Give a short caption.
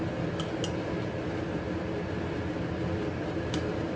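Steel spoon clinking lightly against a glass bowl while beaten egg mixture is stirred and spooned out.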